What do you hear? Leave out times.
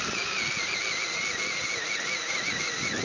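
Radio-controlled rock crawler driving over rough ground.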